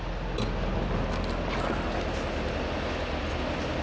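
2011 Chevrolet Corvette's 6.2-litre LS3 V8 idling, a steady low hum heard from inside the cabin, with a single short click about half a second in.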